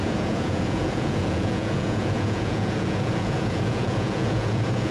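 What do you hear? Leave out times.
Steady jet airliner noise from an Airbus A320-214 during pushback by a tug: a constant rushing hiss with a faint whine and rumble.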